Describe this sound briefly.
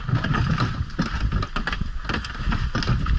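Loaded canoe being wheeled on a portage cart along a dirt trail, its hull and gear knocking and rattling irregularly over the bumps above a low rumble.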